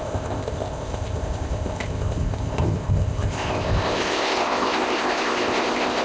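A boat's motor runs with a low, steady, fast-pulsing rumble over water noise, with a few light knocks. About four seconds in the motor fades out and a steady rushing of water takes over.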